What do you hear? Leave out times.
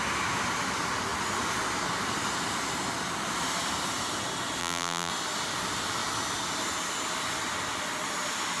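Boeing 737 turbofan engines running steadily as the airliner taxis and turns on the apron: a constant rushing noise with a faint high whine over it.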